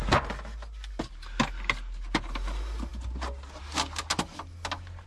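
Irregular clicks and knocks of hand tools and metal car parts being worked on, over a steady low rumble.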